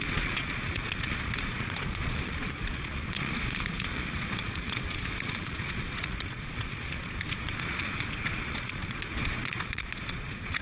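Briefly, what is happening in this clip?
Wind and water noise aboard a sailing yacht under way.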